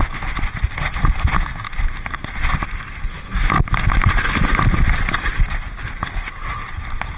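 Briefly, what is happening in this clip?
Mountain bike descending a rocky trail: tyres rattling over stones, with frequent irregular knocks and clatters from the bike over a steady rushing noise.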